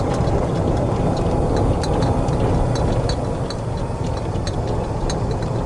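Golf cart driving along a paved cart path: a steady low running noise from the motor and tyres, with scattered light ticks and rattles.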